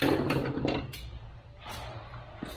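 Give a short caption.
Compressed-air spray gun fired in five short hissing bursts in quick succession, the trigger pulled and released each time, a small gravity-feed Harbor Freight paint gun.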